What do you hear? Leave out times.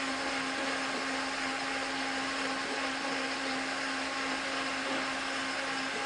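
Countertop blender puréeing mint and coriander leaves with water, green chili, ginger and tamarind.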